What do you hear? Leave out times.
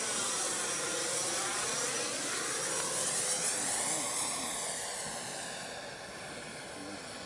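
Electric ducted fan of a radio-controlled De Havilland Vampire model jet (FMS 64 mm, 11-blade) whining on a low pass.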